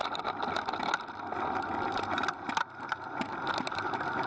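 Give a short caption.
Steady, loud rolling noise of a dog-drawn dryland rig running over a dirt and gravel forest track, mixed with wind on the microphone.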